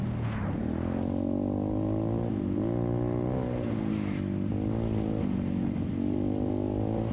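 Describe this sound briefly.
Pit bike engine being ridden hard, revving up and down over and over, its pitch rising and falling with the throttle. A few knocks break in here and there.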